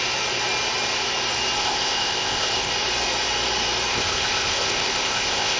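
Steady, even hiss of background room noise, like a fan or ventilation running, with no distinct knocks or clicks.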